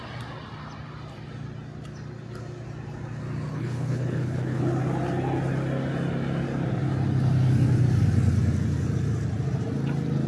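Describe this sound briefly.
A passing vehicle.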